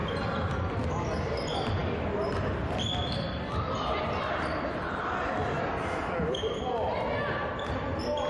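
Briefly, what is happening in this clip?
Basketball being dribbled on a hardwood gym floor, with short high sneaker squeaks several times and indistinct shouting voices echoing through the gym.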